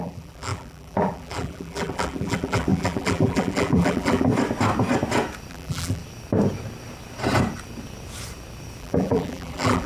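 Metal block plane cutting the end grain of an ash handle and wedge flush with the top of a walnut mallet head: a fast run of short scraping cutting strokes through the first half, then a few separate sharp knocks.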